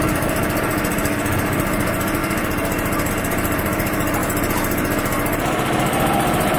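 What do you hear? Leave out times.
Small boat motor running steadily under way, pushing the boat across the lake.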